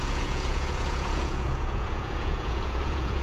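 Heavy diesel truck engine idling with a steady low hum.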